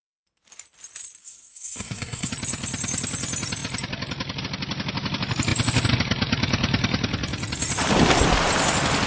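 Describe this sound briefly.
Tractor engine running with a rapid, even chugging.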